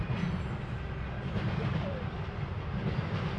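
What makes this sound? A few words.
freight train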